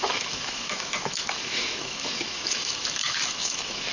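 Close-miked chewing of crispy fried chicken: irregular clusters of sharp crackles and wet clicks from the breading and the mouth, densest about three seconds in.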